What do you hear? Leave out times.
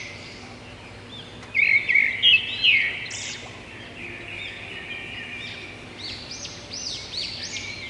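Small birds chirping throughout.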